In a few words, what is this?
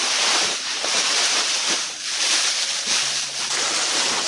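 straw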